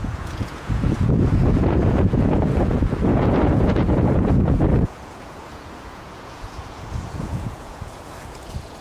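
Wind buffeting the microphone, a loud rough rumble that cuts off suddenly about four and a half seconds in and leaves only faint outdoor background.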